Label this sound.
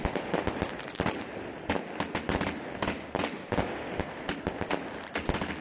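fireworks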